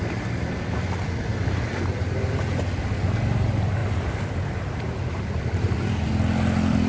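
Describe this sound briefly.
Steady rush of floodwater over a road as motorbikes ride through it, with the low hum of their engines.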